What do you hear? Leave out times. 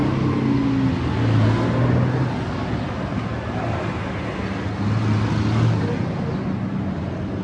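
Motor vehicle engine running close by amid street traffic.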